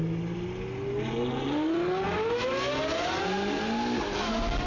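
Straight-piped Ferrari 812 Superfast V12 exhaust (Novitec N-Largo) accelerating hard: a loud, steady engine note that climbs in pitch for a few seconds, then dips briefly and levels off near the end.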